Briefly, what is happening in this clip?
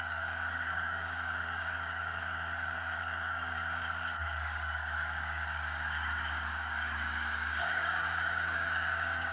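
Portable band sawmill running: its engine hums steadily while the band blade cuts along a squared log. The balance of the sound shifts abruptly a few times.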